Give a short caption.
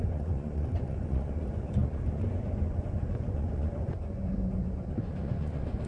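Interior of an Alexander Dennis Enviro400H hybrid double-decker bus on the move.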